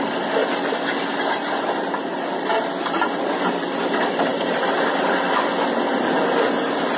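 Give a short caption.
Pressure washer spraying water in a steady hiss, over the even hum of its pump.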